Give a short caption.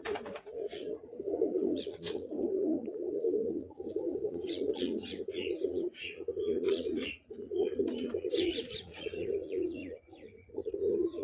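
Kanta kash pigeons cooing, several voices overlapping almost without a break, with short high chirps scattered over the coos.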